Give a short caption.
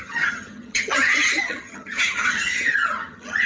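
Baby laughing in repeated high-pitched bursts of giggles.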